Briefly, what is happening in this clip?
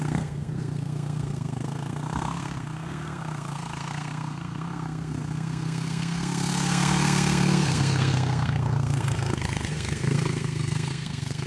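Quad bike (ATV) engine running under throttle as it is ridden around a dirt track and over jumps, its pitch rising and falling repeatedly.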